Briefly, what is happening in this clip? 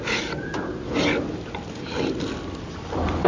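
Food-preparation handling sounds: banana flower florets being pulled and handled, and a knife slicing raw potato on a wooden board.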